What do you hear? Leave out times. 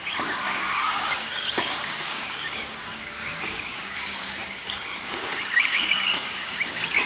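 Several radio-controlled short-course 4x4 trucks racing on dirt, their motors whining and sliding up and down in pitch as they speed up and slow down.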